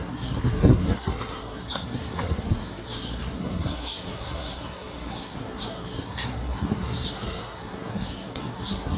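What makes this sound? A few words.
clang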